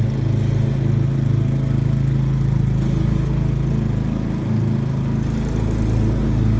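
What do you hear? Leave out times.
Walk-behind gas lawn mower's small engine running steadily while being pushed through grass.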